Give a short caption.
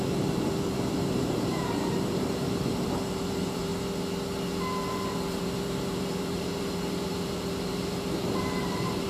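Diesel engine of a moored crane work ship running steadily at a constant pitch.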